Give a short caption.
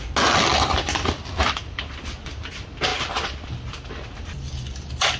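Masking tape being peeled off a freshly spray-painted engine block, crackling and tearing in irregular pulls with scattered clicks.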